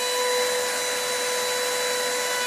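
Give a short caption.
Table-mounted Makita RTC0700C trim router running with a steady high whine, its bearing-guided bit cutting the edge of a board as it is fed by hand.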